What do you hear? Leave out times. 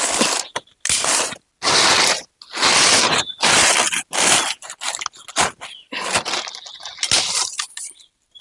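Plastic tarpaulin sheeting being pulled and worked into place by hand: irregular bursts of crinkling and rustling, some sharp and some drawn out, with a few short pauses.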